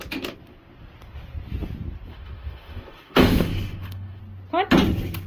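Metal horse-trailer door latch clicking open, then a loud clattering burst about three and a half seconds in as the trailer door or divider swings, with a low rumble after it.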